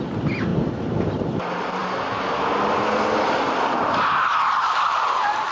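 A car drives up and passes close by. The engine and tyre noise build to a peak about three and a half to four and a half seconds in, then fall away sharply just before the end.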